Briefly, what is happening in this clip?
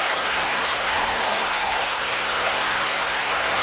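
Floodwater gushing up out of an overflowing storm drain and rushing across a flooded road, a loud steady rush of water.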